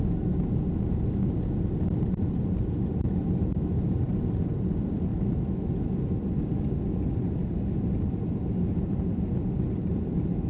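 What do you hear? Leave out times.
Boeing 747-400 heard from inside the cabin during its takeoff roll.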